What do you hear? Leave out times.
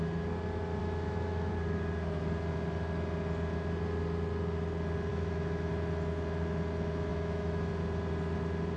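Mini excavator's diesel engine running at a steady speed.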